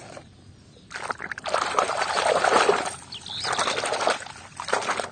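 Water sloshing and splashing in a plastic basin as toys are scrubbed and churned by hand, starting about half a second in and coming in two spells.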